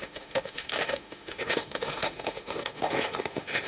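Packaging being opened and handled to take out a clip-on lavalier microphone: irregular crinkling and crackling snaps, the loudest just after the start.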